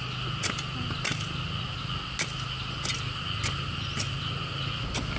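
A hand hoe chopping into dry, stony soil, about seven sharp irregular strikes. Under it, a steady high-pitched chorus of crickets or other insects.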